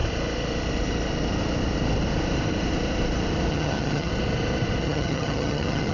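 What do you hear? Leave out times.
Honda CRF250 Rally's single-cylinder engine running steadily at cruising speed, mixed with wind noise on the microphone.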